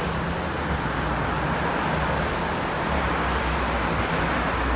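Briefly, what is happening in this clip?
Busy road traffic: a steady roar of passing vehicles.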